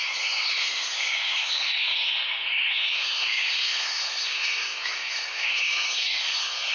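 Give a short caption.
A dense chorus of many birds chirping and singing over one another without a break.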